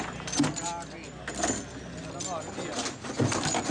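Foosball table in play: sharp knocks of the ball struck by the plastic figures and hitting the wooden table, with the steel rods rattling. Several knocks, the loudest about half a second in and two more close together near the end.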